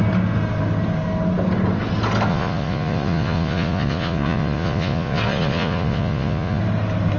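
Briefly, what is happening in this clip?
CAT 315C hydraulic excavator's diesel engine running steadily while its bucket digs dirt, with scattered clanks and knocks of the bucket and rocks.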